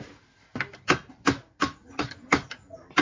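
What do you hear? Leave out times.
Wood lathe turning a wooden blank with a hand-held chisel cutting into it: a dense, steady scraping noise over the lathe motor's hum.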